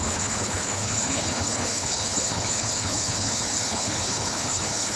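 Steady rushing of a shallow, rocky jungle river, with a steady high-pitched hiss over it.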